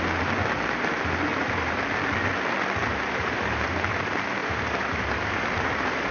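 Heavy rain falling onto a pond: a steady, even hiss, with irregular low rumbling underneath.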